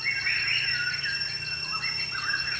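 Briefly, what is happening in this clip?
Forest ambience: birds chirping in quick, repeated short notes throughout, over steady high-pitched insect tones.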